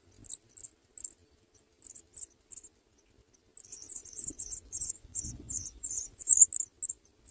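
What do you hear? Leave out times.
Pipit nestlings begging at the nest: high, thin cheeping in quick runs of short notes, broken by brief pauses.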